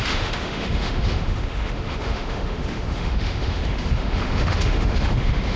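Wind buffeting the microphone of a camera riding on a moving bicycle: a steady low rumble.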